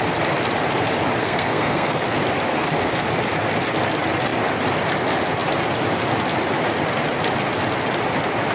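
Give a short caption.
Heavy rain falling steadily: an even, unbroken hiss with fine patters of individual drops.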